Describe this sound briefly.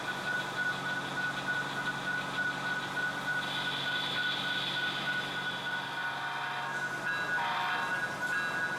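HO scale model diesel locomotive's onboard sound system playing a steady diesel engine running sound through its small speaker as the model moves slowly.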